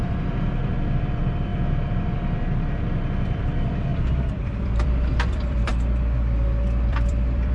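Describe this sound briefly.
Massey Ferguson 7718S tractor's six-cylinder diesel engine running steadily, heard from inside the cab as a deep drone. Over it runs a whine that rises in pitch in steps and dips back.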